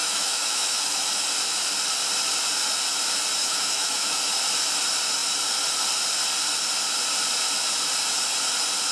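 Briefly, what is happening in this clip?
Atlas Copco ZR90VSD-FF two-stage, oil-free, variable-speed rotary screw air compressor running on load at about 6.7 bar: a steady rushing hiss with a high whine over it.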